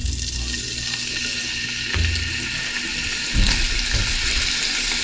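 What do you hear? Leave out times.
Chicken pieces frying in a pan: a sizzle that builds as the pan gets hot and grows louder.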